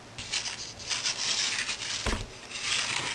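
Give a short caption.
Handheld Dremel rotary tool with a cut-off wheel whining at high speed as it cuts through a thin steel wire; the pitch sags and dips under the load.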